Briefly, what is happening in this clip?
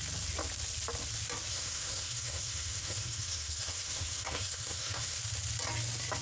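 Minced garlic, shallots and chillies sizzling in hot oil in a metal wok, stirred with a metal spatula that scrapes and clicks against the pan many times.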